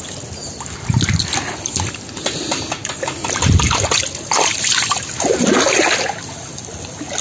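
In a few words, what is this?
water splashing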